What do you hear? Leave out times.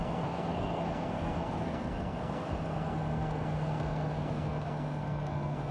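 Honda CB650F inline-four engine running at steady cruising revs on the move, over road and wind noise.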